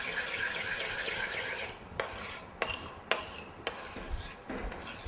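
Thick coconut-cream and yogurt mixture being stirred in a metal bowl: a soft steady scraping for about two seconds, then a handful of light clinks of the utensil against the bowl.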